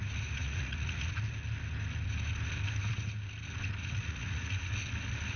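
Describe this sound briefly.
Suzuki Samurai driving at a steady cruise: a constant low engine and road drone with little change. It is muffled through the camera's sealed waterproof case.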